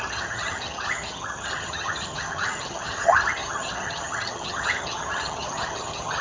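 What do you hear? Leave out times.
A night chorus of fast pulsing calls.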